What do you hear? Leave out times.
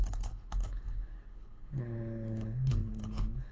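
Computer keyboard keys and clicks tapped irregularly and quickly, as shortcuts are pressed during 3D modelling work.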